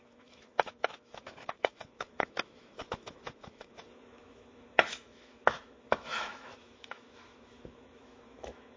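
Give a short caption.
Chef's knife dicing rehydrated shiitake mushrooms on a wooden cutting board.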